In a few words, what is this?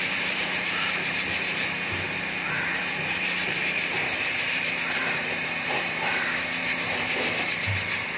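scraping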